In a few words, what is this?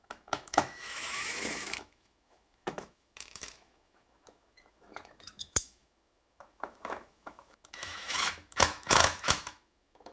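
power drill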